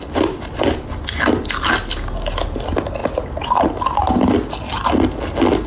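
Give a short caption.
Hard, clear ice being bitten and crunched between the teeth.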